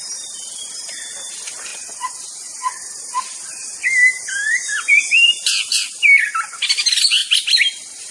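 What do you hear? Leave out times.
White-rumped shama singing.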